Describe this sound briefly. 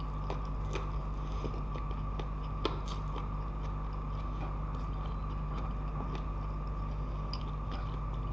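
Close-up chewing and mouth clicks as a man eats rice and pancit noodles by hand: scattered sharp clicks and smacks over a steady background hum.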